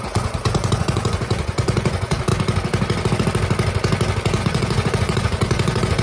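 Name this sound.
mini bike engine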